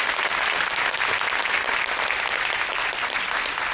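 Live theatre audience applauding, a dense patter of many hands clapping that slowly dies down.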